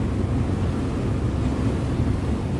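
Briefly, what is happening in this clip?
River motor ship under way: a steady, low engine drone under a constant rush of water and wind.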